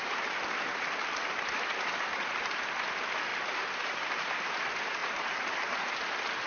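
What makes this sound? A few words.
audience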